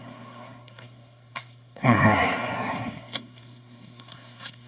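A man's sigh lasting about a second, about one and a half seconds in, over the faint clicks of Pokémon trading cards being handled.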